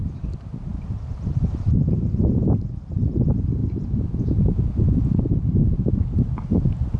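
Wind buffeting the camera microphone as a low, uneven rumble that swells in gusts, louder from about one and a half seconds in, with leaves rustling.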